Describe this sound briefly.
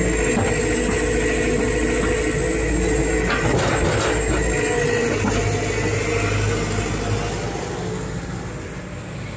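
Compact excavator's diesel engine and hydraulics working as it grabs and moves logs with its bucket and thumb, running harder at times and easing off in between. Now and then come sharp knocks of the logs striking each other and the steel.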